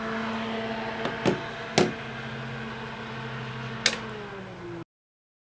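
A small square DC cooling fan running with a steady hum, with a few sharp clicks. After the last click near the end, its pitch starts to fall as it slows, and then the sound cuts off abruptly.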